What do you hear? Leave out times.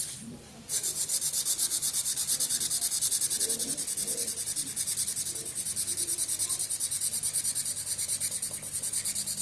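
Watercolour pencil shading on paper: faint, rapid back-and-forth hatching strokes filling in a dark area, pausing briefly a few times.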